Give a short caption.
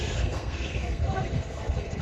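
Distant voices of people milling about, faint and scattered, over a steady low rumble.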